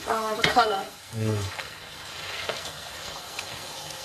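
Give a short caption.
Goat meat and onions sizzling in hot oil in a pot while a spatula stirs and folds them, with light clicks and scrapes of the spatula against the pot.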